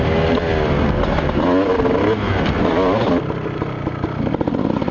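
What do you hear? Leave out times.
2001 Honda CR250's single-cylinder two-stroke engine, fitted with a 10 oz flywheel weight, revving up and down over and over as the rider works the throttle through the gears on the trail.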